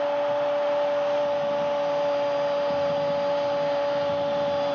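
Stadium crowd cheering a goal, with one long steady pitched tone held over the cheering.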